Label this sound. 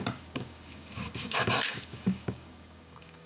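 knife, spoon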